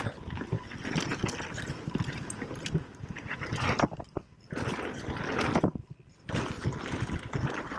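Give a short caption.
Mountain bike descending a rough dirt trail at speed: rumbling tyre noise and rushing wind noise, with frequent knocks and rattles from the bike over bumps, rising and falling in level with a few brief quieter gaps.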